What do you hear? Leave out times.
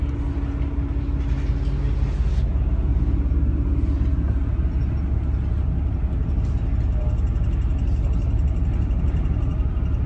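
Inside a Bustech CDI double-decker bus on the move: a steady low rumble from the drivetrain and road.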